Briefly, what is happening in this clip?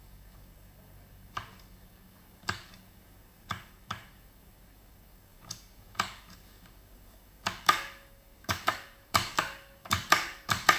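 Mechanical keyboard-style key switches on a SOAIY SH39 soundbar clicking as its buttons are pressed.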